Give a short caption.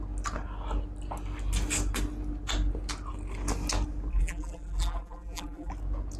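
Close-miked eating of crisp-skinned roast suckling pig (lechon de leche): crunching, biting and chewing, with hands pulling the meat apart.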